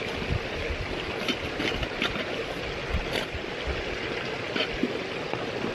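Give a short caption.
Steady rush of a nearby stream.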